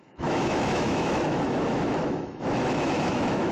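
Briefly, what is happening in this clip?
Hot air balloon's propane burner firing in loud blasts.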